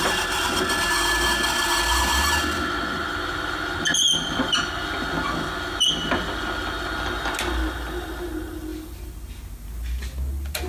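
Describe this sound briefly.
Two Buffalo bench drill presses with 1.3 HP three-phase motors running in turn: the first runs.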